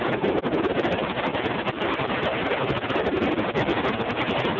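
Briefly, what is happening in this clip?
Strong wind buffeting the microphone: a loud, steady rushing noise with frequent crackles.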